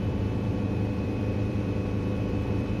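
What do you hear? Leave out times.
Steady in-cabin noise of a Hughes 300 light helicopter in flight: the piston engine and rotor give a loud, unchanging low hum with a fast, even beat.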